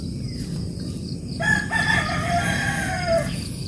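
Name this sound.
rooster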